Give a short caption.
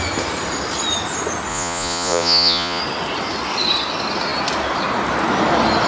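Small songbirds chirping and singing over faint outdoor background noise.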